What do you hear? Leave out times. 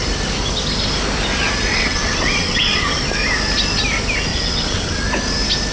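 Rainforest ambience: many birds calling and chirping in short, overlapping phrases over a steady high hum of insects.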